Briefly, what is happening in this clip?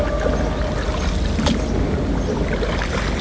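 Oars of an inflatable rowing dinghy dipping and splashing in calm water, faint, with scattered light clicks and knocks.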